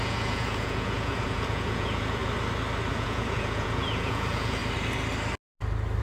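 Steady outdoor background noise with a low rumble and a few faint high chirps. It drops out for a moment about five and a half seconds in and gives way to the steady low hum of a car interior.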